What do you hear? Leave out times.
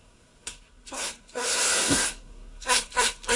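A 14.4 V cordless drill-driver drives screws into the softwood panel of a box step stool. After a few light knocks.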